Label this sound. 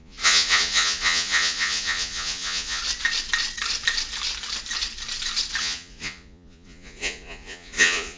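cocktail shaker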